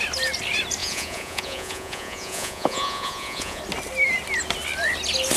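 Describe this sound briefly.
Dawn chorus of many songbirds chirping and singing over a meadow.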